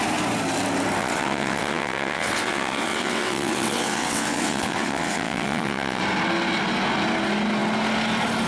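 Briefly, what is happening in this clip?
Several demo race cars' engines running together around an oval track in a steady loud din.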